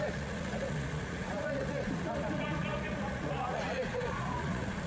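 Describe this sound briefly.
Open-field ambience.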